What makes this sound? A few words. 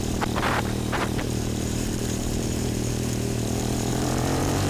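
ATV engine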